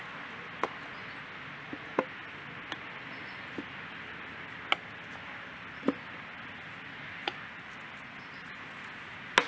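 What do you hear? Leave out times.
Fiskars X27 splitting axe chopping firewood rounds held upright in a tire.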